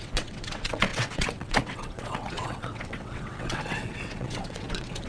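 Footsteps of many people walking out together, a scatter of irregular knocks and shuffles, with faint murmured voices among them.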